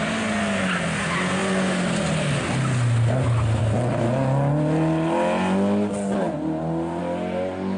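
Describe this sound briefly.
Rally car engines revving hard, their pitch climbing and dropping repeatedly through gear changes as cars accelerate and brake past the spectators.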